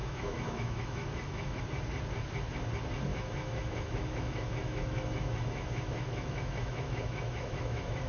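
Steady low hum with an even hiss, unchanging throughout: background room noise.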